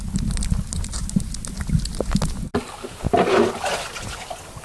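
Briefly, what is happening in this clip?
Muffled underwater water noise picked up by a submerged camera.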